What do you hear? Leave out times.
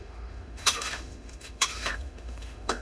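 Metal spatula scraping and clacking against a wok while sliced luffa gourd is stir-fried.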